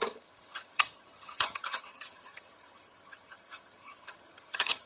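Small metal bulldog clips clicking and tapping as they are handled and clamped onto the freshly glued spine edge of a paper page. Scattered sharp clicks, with a cluster about two seconds in and another near the end.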